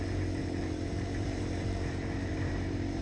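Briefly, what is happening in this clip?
Yamaha TW200's 196 cc single-cylinder four-stroke engine running under way on a dirt trail.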